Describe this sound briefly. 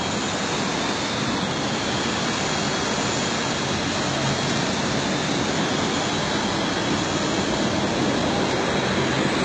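Skip stranding machine running, with wire bobbins feeding aluminium wires into the strand: a loud, steady mechanical din.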